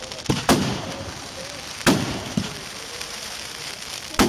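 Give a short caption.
Aerial firework shells bursting at a display.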